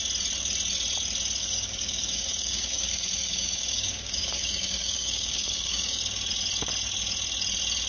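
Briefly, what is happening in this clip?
2003 Toyota Yaris idling, heard from underneath the car, with a continuous high-pitched chirping over the low engine rumble; the cause of the chirp is unknown.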